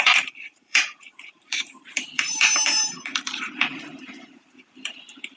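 A metal fork clinking and scraping against a dish while chopping and mashing boiled eggs, in irregular strokes, with a brief ringing clink about two and a half seconds in.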